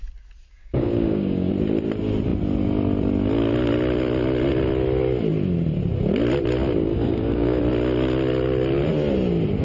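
Yamaha sport quad's engine running hard, starting about half a second in, its pitch climbing and dropping several times as the throttle and gears are worked. Near the end come a few sharp knocks as the quad crashes.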